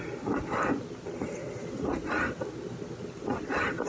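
A knife cutting raw chicken thigh on a wooden cutting board, quiet and soft. A few louder breaths come close to the microphone, about every second and a half.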